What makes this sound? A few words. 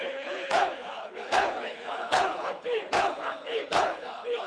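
chest beating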